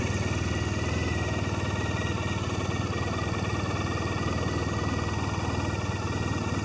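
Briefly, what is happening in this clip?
Triumph Bonneville T100's air-cooled 865 cc parallel-twin engine idling steadily in neutral.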